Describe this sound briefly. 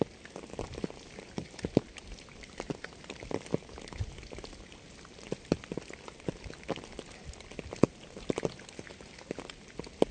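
Steady rain: a continuous high hiss of falling rain with many close, sharp drops ticking irregularly on a surface.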